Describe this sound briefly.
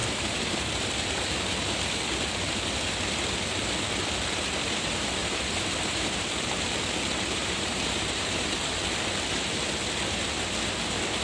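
Heavy rain pouring down onto leaves and wet ground: a steady, dense hiss with no break.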